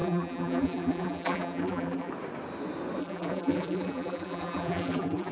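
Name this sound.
tram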